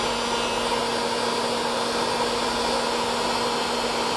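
Handheld electric heat gun running steadily, its fan blowing air with a steady hum underneath.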